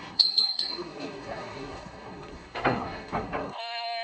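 Voices echoing in a school hallway, with a few short, high sneaker squeaks on the polished floor about half a second in.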